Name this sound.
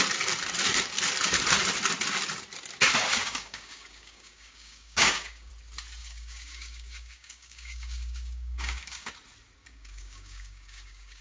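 plastic bag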